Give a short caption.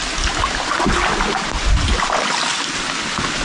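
Water lapping and trickling around a small boat moving across a lake in light rain.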